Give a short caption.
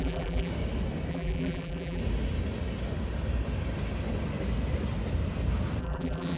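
Freight cars of a CSX mixed freight rolling past close by: centerbeam flatcars, empty and lumber-loaded. The steel wheels on the rails make a steady, loud, low rumble.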